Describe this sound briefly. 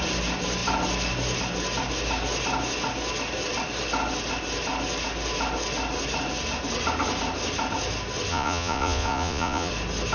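Hand-held sharpening stone stroked quickly back and forth along the edge of a pattern-welded steel machete blade clamped in a vise.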